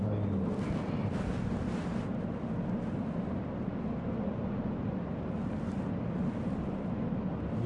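Steady rumble of road and engine noise inside a moving car's cabin.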